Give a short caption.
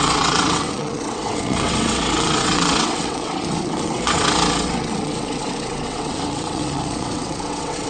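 Oreck orbital floor machine running on carpet with a rattling vibration, caused by loose Phillips-head screws on its base.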